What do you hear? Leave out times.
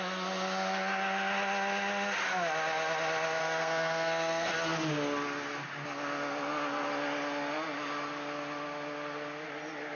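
Trabant rally cars' two-stroke twin-cylinder engines revving hard as they pass at speed. The pitch climbs through each gear and drops at each shift.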